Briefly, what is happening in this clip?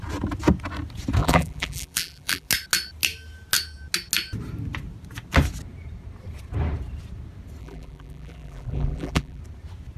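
A flat metal hand tool prying at the fastened edge of an old seat cover, making sharp metallic clicks and pings.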